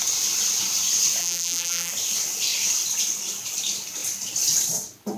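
Chihuahua chewing dog treats close to the microphone, with steady wet crunching and smacking that stops about five seconds in, followed by a single short knock.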